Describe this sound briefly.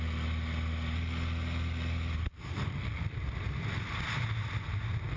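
Aircraft engine droning steadily through the open jump door.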